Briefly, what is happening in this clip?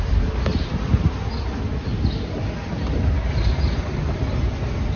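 A cotton cloth buffing a plastic car headlight lens, a steady rubbing over a low rumble of wind and handling on the clip-on microphone.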